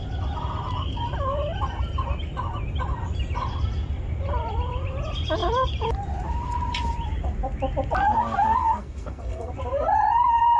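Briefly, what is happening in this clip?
Chickens clucking and calling, short varied calls throughout.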